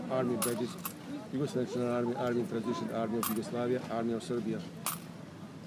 Kalemegdan, (Coin seller) Belgrade - Prodavac novcica, (Coin seller)
June 2011